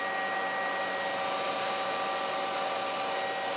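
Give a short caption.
MD 500 helicopter in cruise flight heard from inside the cabin: its turboshaft engine and rotors make a loud, steady noise with several steady whining tones over it.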